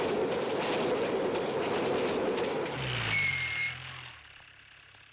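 A car engine running loudly as the car pulls away, fading out over the last two seconds, with a short high whine near the middle.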